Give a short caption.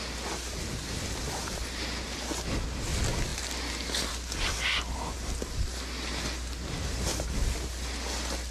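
Wind buffeting a body-worn camera's microphone over the rustle of tall grass and gear as soldiers push through vegetation on foot, with occasional louder brushes and knocks.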